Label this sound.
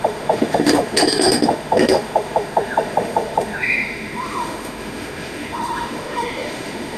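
clay rubbing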